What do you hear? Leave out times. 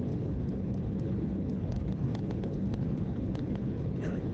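Inside the cabin of an Embraer E190 taxiing: its two GE CF34-10E turbofan engines run at taxi power as a steady hum with a constant low drone.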